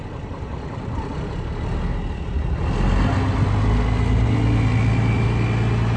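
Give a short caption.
Mack E7 inline-six diesel of a 1996 Mack CH613 truck tractor running as the truck drives slowly around.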